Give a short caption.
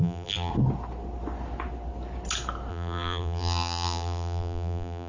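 Mouth sounds of a person tasting a sip of beer.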